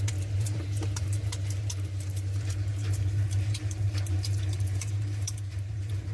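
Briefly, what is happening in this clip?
A young otter's claws clicking, tapping and scratching on the perforated stainless-steel drum of a top-loading washing machine as it paws and climbs, over a steady low hum.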